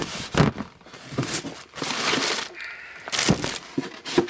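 Plastic bag and cardboard packaging crinkling and rustling as they are handled, with a few sharp knocks in between.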